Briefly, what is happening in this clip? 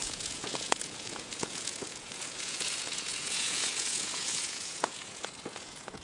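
Beef burger patties sizzling on a hot flat stone over a wood campfire, with sharp crackles and pops from the burning wood.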